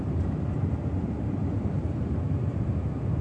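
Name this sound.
car, bird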